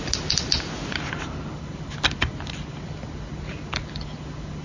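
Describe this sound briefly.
Handling noises from a Shimano Ultegra Di2 STI lever turned over in the hands.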